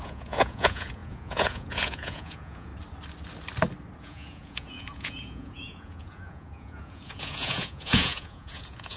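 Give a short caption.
Knife working through the crisp, charred skin of a whole roasted trout on a foil-lined metal tray: irregular crackling, scraping and tearing of the crust, with aluminium foil crinkling.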